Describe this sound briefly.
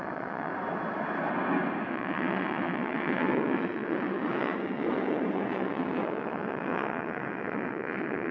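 Two CF-18 Hornet fighter jets taxiing, their twin General Electric F404 turbofan engines running with a steady jet noise and a faint whine.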